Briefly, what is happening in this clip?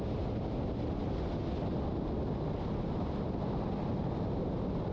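Steady low rumble of road and wind noise from a car driving.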